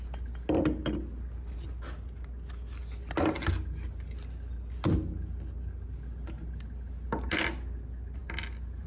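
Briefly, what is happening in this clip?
Drill parts being handled and set down on wooden boards.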